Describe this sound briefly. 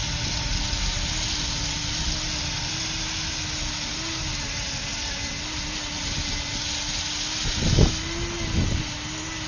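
Angle grinder running with a crimped-wire cup brush scrubbing rust off a square steel tube: a steady motor whine under a loud hiss of wire on metal.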